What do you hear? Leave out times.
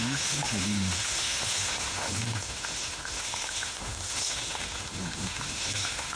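Hot oil sizzling and spitting in a frying pan set over an open wood fire.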